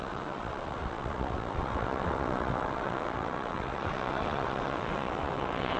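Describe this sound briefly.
Sea waves breaking and shallow foamy surf washing up a beach: a steady rushing, with the low rumble of wind buffeting the microphone.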